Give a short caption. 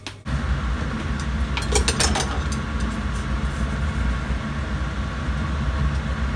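Two faint clicks.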